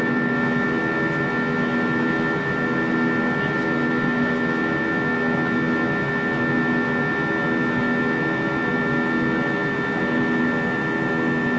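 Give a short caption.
Airbus A320 in flight, heard inside the cabin: the steady drone of the jet engines and airflow.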